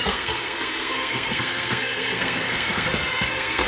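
A small electric kitchen appliance motor running steadily with a whooshing hiss, having spun up just before.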